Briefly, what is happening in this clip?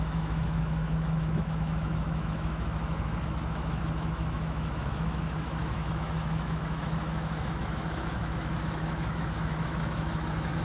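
Engine of an Ag-Chem fertilizer spreader idling steadily.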